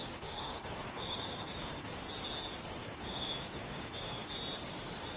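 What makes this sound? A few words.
insects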